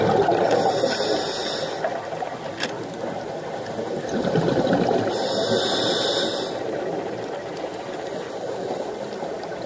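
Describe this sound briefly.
Scuba regulator breathing underwater.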